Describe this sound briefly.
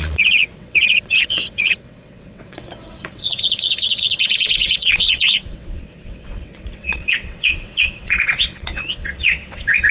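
Small songbirds chirping and trilling in repeated phrases of quick notes, with short pauses between phrases.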